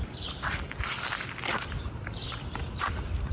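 Footsteps of a person walking at an even pace on a paved street, a soft step about every half second.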